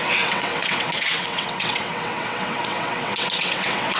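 Paper-and-foil snack wrapper being torn open and unwrapped by hand: irregular crinkling and crackling, busiest about a second in and again near the end, with a quieter stretch in between.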